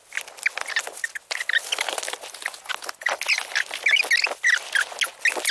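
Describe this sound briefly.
Footsteps crunching and snapping through dry twigs, branches and dead leaves of flood debris: irregular, fairly faint crackles and clicks.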